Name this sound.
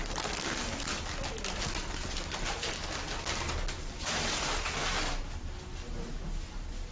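fabric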